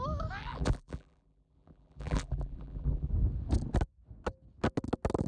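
A short whoop, then a string of knocks, clicks and scrapes on the microphone as the phone is grabbed and moved about.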